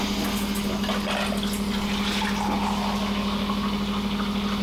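Hot water running from a three-way boiling-water tap into a glass, with a steady low hum underneath.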